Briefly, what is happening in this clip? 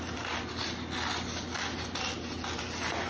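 Scissors cutting through a sheet of black paper: a long run of faint, irregular snips with the paper rustling between cuts.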